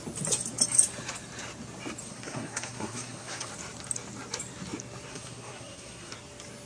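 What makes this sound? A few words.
footsteps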